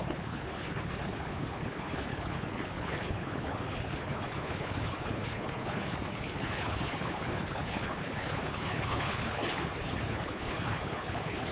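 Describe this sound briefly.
Sea water washing against concrete breakwater blocks, with wind on the microphone and a faint, steady low hum underneath.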